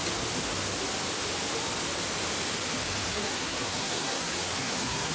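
A very tall waterfall, heard from close by as a steady, even rush of falling water.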